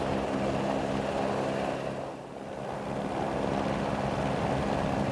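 Rally-raid car engine running at steady revs, with road and gravel noise; it dips briefly about halfway through.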